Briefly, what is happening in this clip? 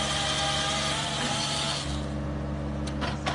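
BTD firewood processor at work on a log: a steady engine and hydraulic drone throughout, with louder stretches of cutting and splitting and scattered knocks of wood.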